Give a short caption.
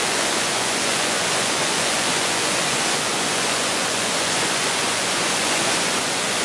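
Small waterfall cascading over low, wide rock tiers into a pool: a steady, loud rush of falling water that does not change.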